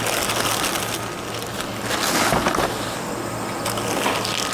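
Steady low outdoor background hiss with two faint, quick clicks about two and a half seconds in, from hands handling the circular saw in its plastic carry case.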